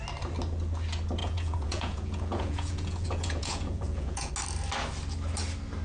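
Scattered clicks, knocks and clatter of small hard objects being handled, over a steady low hum; the sharpest knocks come just after the start and about four and a half seconds in.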